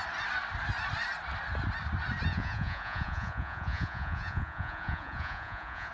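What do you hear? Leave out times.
A vast flock of snow geese taking off, thousands of honking calls blended into one dense, continuous din.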